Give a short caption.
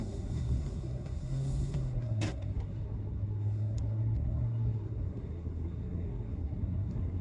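Truck driving along, a steady low engine and road rumble heard from inside the cab.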